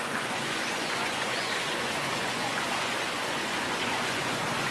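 Steady, even hiss of outdoor ambient noise with no distinct events.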